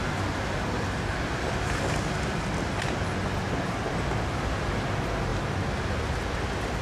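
Steady street noise with a low traffic rumble and no engine note, and one short sharp click about two and a half seconds in.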